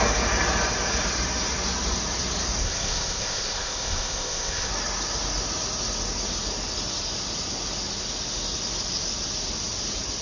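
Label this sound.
insect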